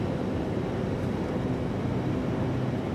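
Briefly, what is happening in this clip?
LNER Azuma (Hitachi) train moving slowly along the platform: a steady rumble with a hum from its traction equipment and a faint high whine.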